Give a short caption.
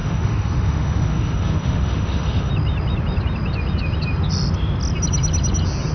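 Steady low outdoor rumble of wind and surf on an open beach.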